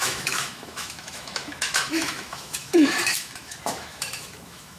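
Hard plastic clicks and clatters from a toy gun being handled and swung: a handful of sharp, irregular clicks, the loudest about three seconds in, together with a short falling vocal sound.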